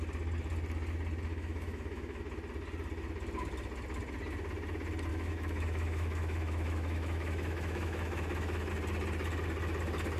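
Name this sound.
tractor engine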